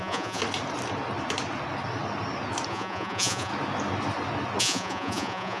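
Light clicks and taps of a metal spoon against a plastic spice jar while black pepper is spooned onto raw chicken, over a steady faint hiss; the two sharpest clicks come about three and four and a half seconds in.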